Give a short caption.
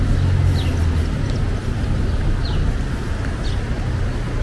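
Street ambience.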